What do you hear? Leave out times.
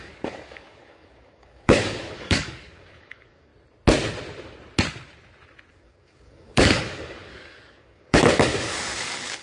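A 16-shot, 500-gram consumer fireworks cake firing its shots.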